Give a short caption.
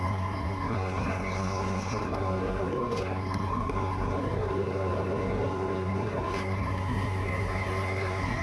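Truck-mounted concrete pump running steadily while it pumps concrete.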